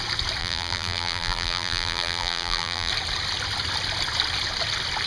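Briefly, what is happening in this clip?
Pump-fed backyard pond waterfall: water trickling and splashing steadily down a stack of granite rocks into the pond.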